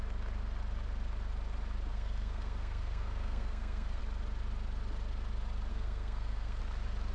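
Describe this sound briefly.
A vehicle's engine running steadily at low revs, a constant low hum.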